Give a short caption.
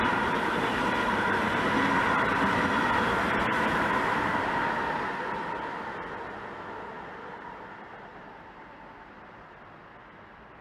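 ICE high-speed electric train passing through at speed.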